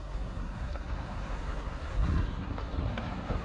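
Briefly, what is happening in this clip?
Outdoor ambience.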